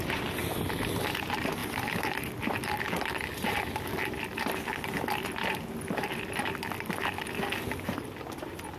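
Footsteps on a concrete sidewalk while walking a dog: an uneven run of soft scuffs and light clicks, over a faint steady hum.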